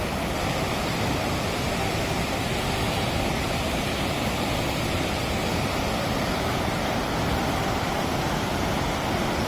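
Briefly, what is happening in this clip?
Heavy flow of water pouring through the open spillway gates of a masonry dam and churning white in the basin below, a steady, unbroken rushing: the dam's reservoir is full and spilling.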